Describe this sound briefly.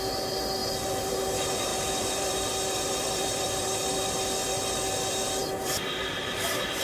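Mazak Megaturn Smart 600M vertical turning center cutting metal: a steady machining noise with several held tones from a turning cut.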